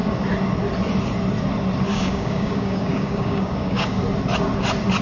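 Card stock being handled over a plastic dish: a faint rustle as it is tilted, then a few light taps near the end as excess clear embossing powder is knocked off. A steady low hum runs underneath.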